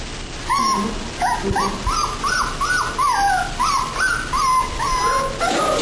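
German Shorthaired Pointer puppies whimpering and yipping. About half a second in, a quick run of short, high whines starts, two or three a second, and a lower, rougher cry comes near the end.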